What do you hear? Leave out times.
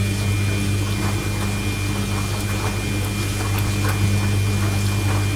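Washing machine running.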